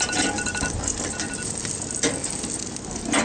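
Chicken wings sizzling on a hot grill rack, with metal tongs clicking against the grate now and then as a stuck wing is worked loose. Short repeated high tones sound faintly in the background.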